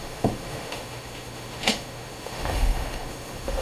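A few faint, sharp clicks spaced out over quiet room tone, with a soft low rumble about three seconds in.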